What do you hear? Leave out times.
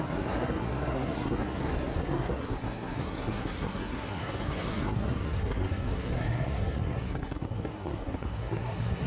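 Ducati Multistrada's V-twin engine under hard acceleration.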